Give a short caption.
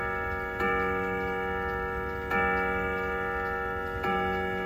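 Howard Miller Jenison wall clock striking the hour at twelve o'clock.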